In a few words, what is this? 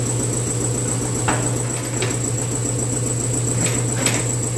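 hammer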